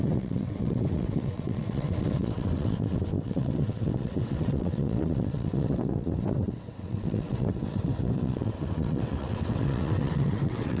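Wind buffeting the microphone of a moving motorcycle, a rough, low rumble mixed with the bike's running and road noise. It eases briefly about six and a half seconds in.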